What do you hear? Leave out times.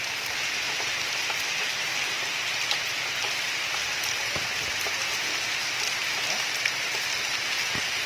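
Steady rain falling on wet stone paving, puddles and trees, with a few louder single drops close by.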